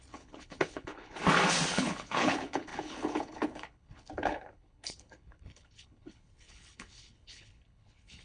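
Freshwater snail shells clinking and rattling against one another and the plastic bucket as they are handled in a bamboo basket, with a louder rush of rattling about one and a half seconds in and scattered clicks after.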